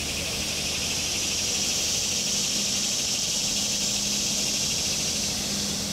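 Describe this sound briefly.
Cicada buzzing.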